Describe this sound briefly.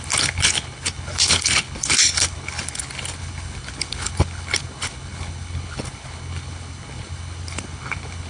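Glossy purple slime being squeezed and pulled out of a plastic cup, with sticky crackles and short squelches, among clicks and taps of plastic containers being handled.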